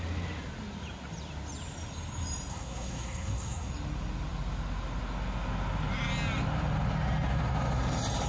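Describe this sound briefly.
Diesel engine of an Iveco side-loader garbage truck, growing louder as the truck approaches.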